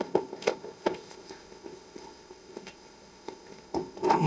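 Irregular light metallic clicks of a screwdriver doing up small screws in a cylinder mower's drive housing, with a louder, breathy noise near the end.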